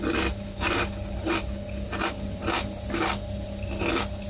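Someone chewing crunchy cheese snacks with the mouth close to the microphone: faint crunches coming about every half second, over a faint steady hum.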